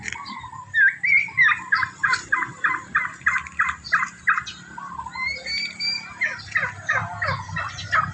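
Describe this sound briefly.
Domestic turkeys calling.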